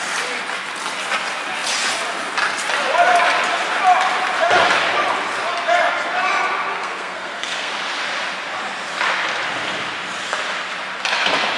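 Ice hockey play on an indoor rink: skate blades scraping and hissing on the ice, with sharp clacks of sticks and puck, and players' voices calling out.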